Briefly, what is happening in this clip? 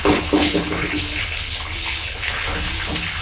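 Banana-leaf fish parcels being handled and set into a nonstick frying pan of coconut oil.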